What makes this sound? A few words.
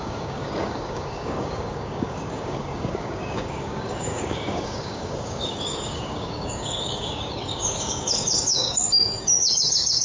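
bird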